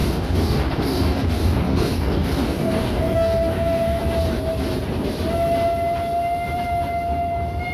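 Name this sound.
steam locomotive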